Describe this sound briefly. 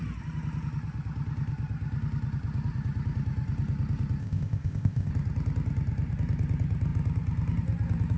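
An Indian Scout's V-twin engine idling steadily, a fast, even low pulse through the stock exhaust.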